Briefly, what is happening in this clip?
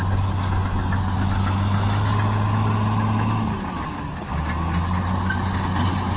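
Heavy diesel engine of earthmoving machinery.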